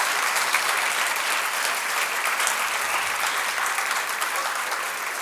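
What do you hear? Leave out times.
Audience applauding, a dense patter of clapping that slowly fades.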